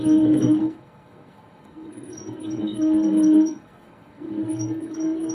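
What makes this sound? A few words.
metal lathe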